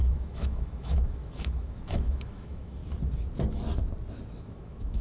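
Chef's knife chopping onion and then lime on a bamboo cutting board: short sharp knocks of the blade against the wood, about two a second at first and fewer later, with a sharper knock about three and a half seconds in.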